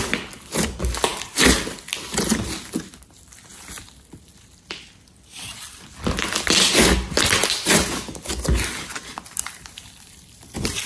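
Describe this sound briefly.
Hands kneading, squeezing and stretching a large lump of slime mixed with clay, giving sticky sounds made of many small crackles.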